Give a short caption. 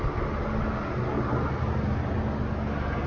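A steady low rumble of background vehicle noise.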